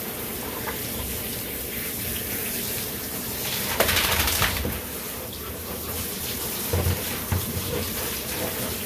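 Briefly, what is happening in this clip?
Handheld shower head spraying water onto a wet dog's coat and into a bathtub, a steady hiss of running water.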